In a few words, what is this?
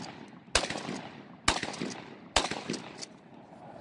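shotgun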